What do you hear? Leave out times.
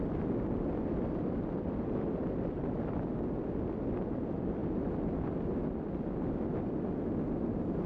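A car driving along a narrow lane, heard from on board as a steady noise of engine, tyres and wind.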